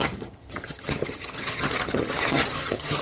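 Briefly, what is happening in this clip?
A mail package being cut open and unwrapped.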